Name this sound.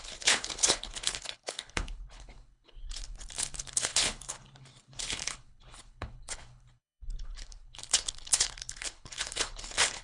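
foil wrapper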